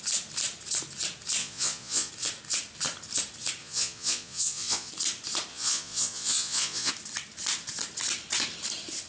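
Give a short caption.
Tarot deck being shuffled by hand.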